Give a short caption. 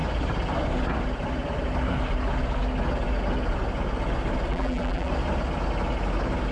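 Fishing boat's diesel engine running steadily, an even low drone under the work on deck.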